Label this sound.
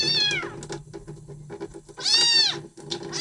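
kitten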